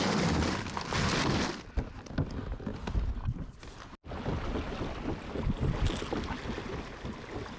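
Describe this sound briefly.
Wind buffeting the microphone and water washing along a kayak's hull.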